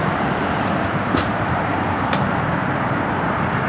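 Steady outdoor background noise, with two faint brief clicks near the middle.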